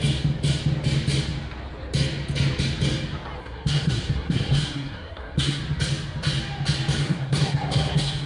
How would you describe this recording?
Festivals, Walking on the road, Traditional and modern variety shows, Keelung Mid.Summer Ghost Festival